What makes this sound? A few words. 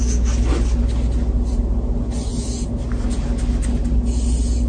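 glue bottle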